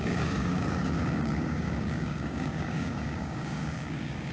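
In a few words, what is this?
ATV engines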